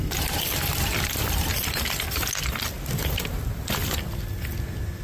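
Loose flat beach stones clicking and clattering against each other in a quick, irregular run of sharp clicks over a steady low rumble. The clicks stop about four seconds in, leaving a faint steady hum.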